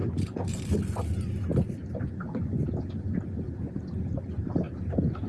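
Steady low rumble of wind on the microphone aboard an open boat, with scattered faint clicks and a short hiss about half a second in.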